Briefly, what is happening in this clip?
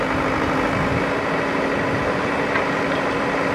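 JCB 3DX backhoe loader's diesel engine running steadily with a constant hum while the hydraulic backhoe arm digs and loads soil.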